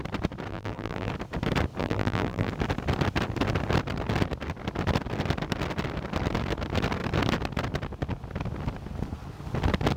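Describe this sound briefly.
Wind buffeting the microphone of a camera riding on a vehicle at highway speed, over engine and road noise.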